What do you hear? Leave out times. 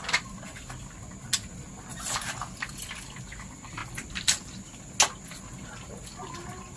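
Broth simmering in a wok over a wood fire: a faint bubbling with scattered sharp pops and crackles.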